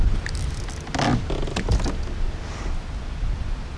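Wind rumbling on the microphone, with a few knocks and a short rustle between about half a second and two seconds in.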